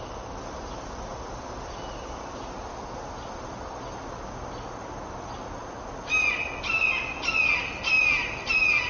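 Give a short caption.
A steady high insect trill.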